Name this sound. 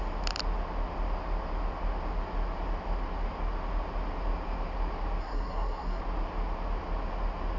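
train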